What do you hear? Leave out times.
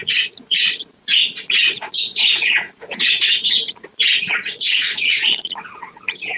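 Budgerigars chirping.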